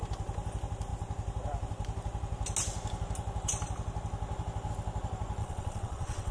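Yamaha Lagenda 115ZR underbone motorcycle engine idling with a steady, even pulse. A couple of sharp clicks come near the middle.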